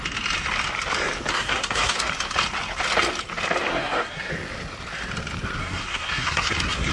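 Mountain bike ridden down a dry, dusty dirt trail: tyres crunching over loose dirt, with the chain and frame rattling in quick clicks over a steady low rumble of wind noise.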